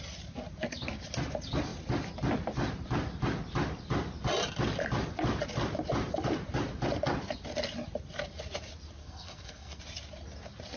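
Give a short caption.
Domestic chickens clucking, with scattered clicks and knocks.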